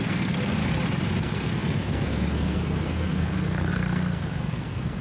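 A passenger jeepney's diesel engine running at idle close by, a steady low rumble that eases off about four seconds in as the jeepney moves past.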